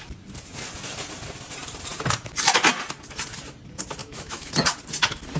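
Tools and small metal fittings clicking and clattering irregularly, with a few sharper knocks about halfway through and again near the end.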